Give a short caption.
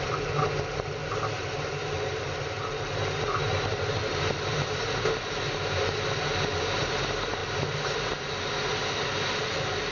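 Train running along the track: a steady rumble and hiss from the wheels and running gear, growing gradually louder.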